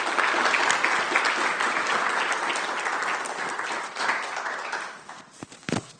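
Audience applauding, fading out about five seconds in, followed by a couple of short knocks near the end.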